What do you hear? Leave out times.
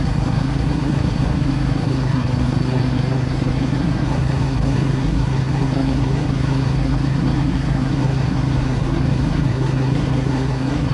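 Briggs & Stratton 20 hp V-twin engine of a Craftsman LT2000 lawn tractor running under way.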